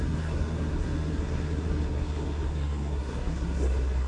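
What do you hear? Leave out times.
Car engine running while driving, heard from inside the cabin with road noise.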